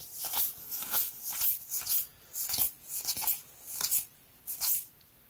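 Trading cards being slid one behind another in the hand, a string of faint, short swishes about two a second.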